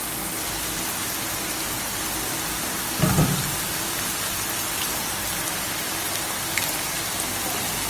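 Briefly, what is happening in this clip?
Potato and vegetable mixture sizzling steadily in a frying pan, an even hiss.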